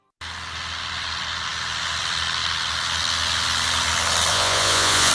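Lycoming O-235-C four-cylinder engine and propeller of a Woodpecker homebuilt light aircraft running at high power, with a steady engine drone under a strong rushing hiss, growing steadily louder as the plane comes closer.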